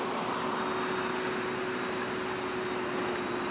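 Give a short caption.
German ambulance two-tone sirens (Martinshorn) sounding as the ambulances drive past.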